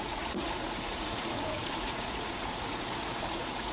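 Steady background hiss with a single sharp click about half a second in.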